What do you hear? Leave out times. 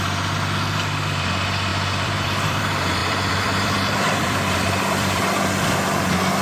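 John Deere 8410 tractor's 8.1-litre six-cylinder turbocharged diesel running steadily under load, pulling a New Holland BigBaler 9080 large square baler that is working through a hay windrow.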